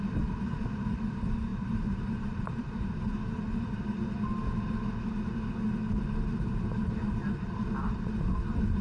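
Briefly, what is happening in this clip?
ALn 668 diesel railcar under way: a steady low rumble of its underfloor diesel engines and wheels on the rails, with faint steady engine tones and a few sharp clicks and knocks.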